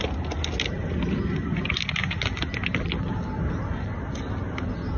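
Footsteps crunching on railway ballast stones, a scatter of sharp clicks and knocks, loudest about two seconds in.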